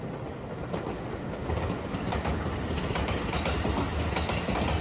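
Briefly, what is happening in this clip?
Rapid Marine Liner electric train passing close by, its wheels clacking over the rails.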